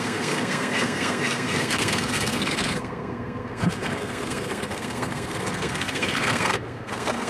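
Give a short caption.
Hand-held sanding pad scratching back and forth across a guitar body's polyurethane clear coat, rasping as it passes over the masking tape around the taped-off cavity.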